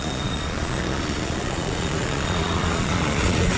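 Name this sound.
excavator engine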